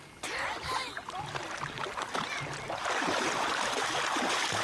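Water splashing as a child swims through shallow lake water, arms and legs slapping and churning the surface; the splashing grows louder and busier in the second half.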